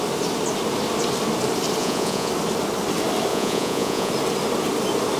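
Honey bees buzzing: a faint, steady hum of many bees.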